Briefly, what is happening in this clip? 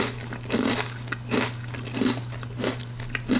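Close-up chewing of hard, crunchy pretzel pieces.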